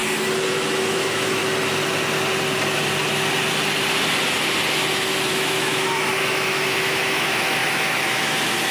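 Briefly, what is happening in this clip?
Heavy diesel engines of a tractor and a logging truck running hard under load while pulling through mud.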